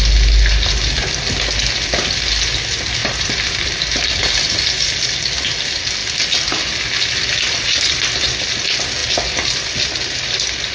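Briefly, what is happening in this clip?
Sole fillets sizzling in oil in a frying pan, a steady fine crackle and spatter, well along in frying and on the verge of burning.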